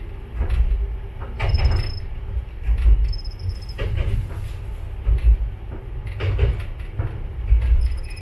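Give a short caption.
Diesel railcar running along jointed single track: a steady low rumble, with the wheels knocking over the rail joints many times at uneven intervals.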